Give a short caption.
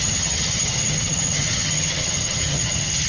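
Night-time chorus of crickets: a steady high-pitched trill with a faint regular pulsing.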